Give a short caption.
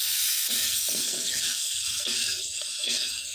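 Vegetables sizzling in a hot wok while a spatula scrapes and knocks against the pan as petai beans, tomato and chilies are tossed.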